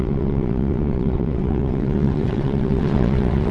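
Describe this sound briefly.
A marine engine running steadily, a low rumble with one constant hum that does not change.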